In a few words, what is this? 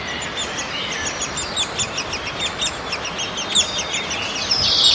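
birds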